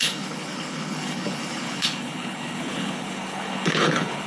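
Two sharp single clicks about two seconds apart, then a short clatter of small tools and parts being moved about on a wooden workbench about four seconds in. A low steady hum runs underneath.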